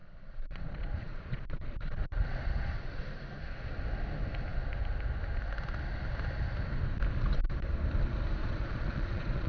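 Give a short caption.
Wind buffeting the camera microphone during a descent under an open ram-air parachute canopy: a loud, gusty rumble that rises and falls.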